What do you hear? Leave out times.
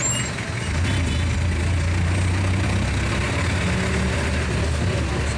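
Engine and road noise heard from inside a moving jeepney in city traffic.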